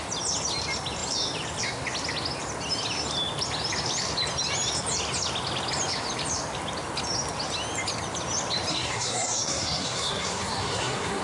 The Drive Westfield Drive Parker Avenue Elgy Road Elmfield Grove Wolsingham Road
Read names carved into headstones
walk to shelter under a yew tree
A grey wagtail bounces off across the graves
blackbirds appear on top of walls and scold each other
England, United Kingdom